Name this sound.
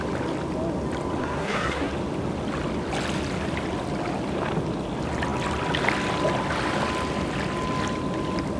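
lake water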